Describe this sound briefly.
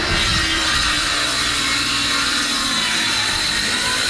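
Ryobi cordless circular saw.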